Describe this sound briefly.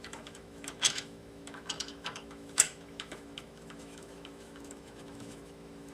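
Scattered light clicks and taps of screws and a plastic case fan frame being handled against a steel PC case as the fan is set into place, coming in a few short clusters, over a faint steady hum.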